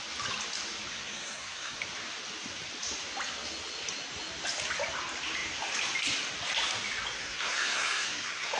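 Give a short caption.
Shallow floodwater sloshing and splashing underfoot in irregular surges as someone wades across a flooded floor, over a steady hiss.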